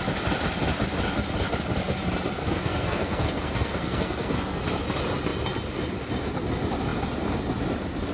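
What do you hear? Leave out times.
Steam locomotive hauling a passenger train past, with a rapid beat of exhaust and the clatter of coach wheels over the rail joints.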